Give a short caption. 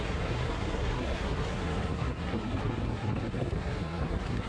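Go-kart engine running steadily at low speed on a slow cool-down lap after the chequered flag.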